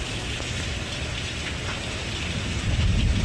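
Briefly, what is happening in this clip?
Steady tropical-storm rain falling.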